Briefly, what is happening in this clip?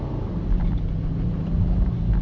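Range Rover Sport engine working up a sandy hill, heard from inside the cabin.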